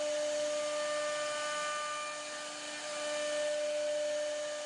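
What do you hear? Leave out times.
CNC router spindle cutting a relief carving into a wooden door-frame board: a steady whine with hissing cutting noise as the bit works through the wood.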